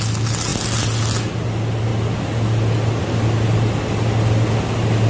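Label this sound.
welding arc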